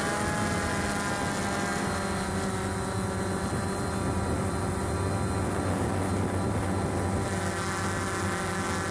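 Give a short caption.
Cheerson CX-20 quadcopter's electric motors and propellers running steadily, heard up close through its onboard camera.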